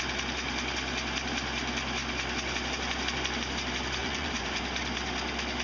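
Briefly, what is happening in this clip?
Tractor engine running steadily, driving the hydraulic brush trimmer's cutter bar; an even, continuous drone.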